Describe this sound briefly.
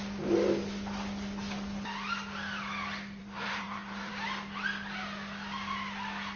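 A brush scrubbing a foam-covered tire and alloy wheel in short strokes.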